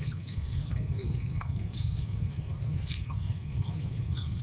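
Insects trilling steadily at one high pitch, over a low rumble, with a faint click about three seconds in.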